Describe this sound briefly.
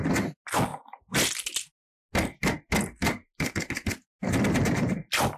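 Close-miked crackling and squelching in short bursts with silent gaps between, from a gel squishy toy filled with water beads being squeezed and pulled.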